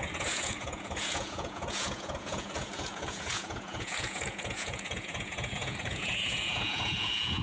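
Escort 335 tractor's three-cylinder diesel engine chugging under load while it pulls a heavily loaded sugarcane trolley. It is a steady low pulsing beat that grows louder near the end.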